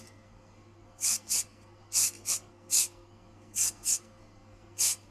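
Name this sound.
spray can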